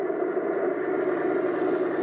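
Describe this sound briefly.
Radio-controlled model IS-2 tank driving over dirt and gravel: a steady whir from its drive motors and tracks.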